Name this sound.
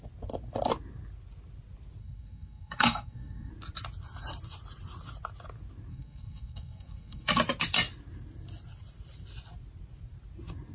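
card pack wrapper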